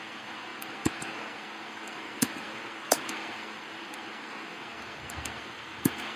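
A few faint, isolated computer keyboard key clicks, about five spread unevenly, over near-silent room hiss.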